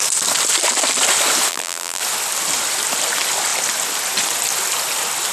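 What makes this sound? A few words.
splash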